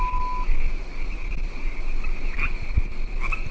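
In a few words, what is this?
frog chorus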